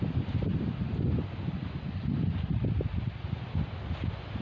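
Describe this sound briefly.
Wind buffeting the microphone outdoors, an uneven low rumble that rises and falls in gusts.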